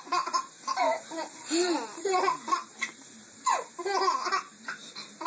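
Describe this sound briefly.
A baby laughing hard in many short, repeated peals of giggles.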